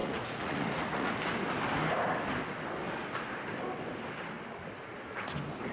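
Congregation sitting down in the pews after the opening prayer: a steady rustling and shuffling noise, with a couple of knocks near the end.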